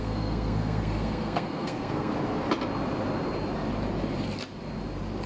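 Cardboard packing being handled and pulled off a new car air-conditioning condenser, with a few short sharp clicks and crinkles. Under it runs a steady rumbling drone.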